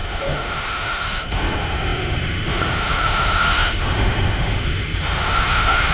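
Young Russell's viper hissing loudly, a breathy hiss that swells and eases with each breath: three long, strong hisses of about a second and a half, with softer hissing between them.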